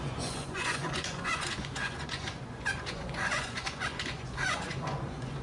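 IKEA plastic wall clock being handled while its hands are turned to set the time: faint, irregular clicks and scrapes of plastic.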